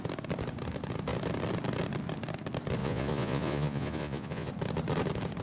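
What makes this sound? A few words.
fireworks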